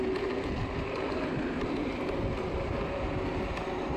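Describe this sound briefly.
Ride noise from a Zero 10x electric scooter on city streets, picked up by a body-worn GoPro: steady rough tyre and road rumble with wind on the microphone and a faint thin whine underneath.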